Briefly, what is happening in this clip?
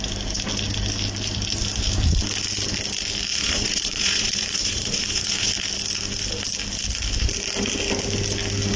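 Water and dosa batter sizzling on a hot tawa as the batter is spread.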